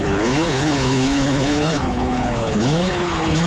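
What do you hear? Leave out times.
Yamaha YZ250 single-cylinder two-stroke dirt bike engine being ridden hard, its pitch rising and dropping again and again as the throttle is opened and shut.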